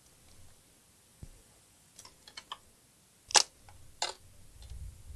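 Scattered sharp plastic clicks and snaps from a Toshiba laptop's screen bezel being worked loose by hand. The loudest comes about three seconds in, with another just after.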